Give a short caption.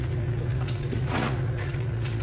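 Scattered light clicks of poker chips being handled, over a steady low electrical hum.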